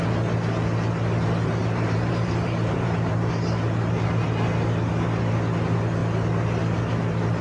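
Loud, steady machine hum with a hiss over it, running unchanged throughout.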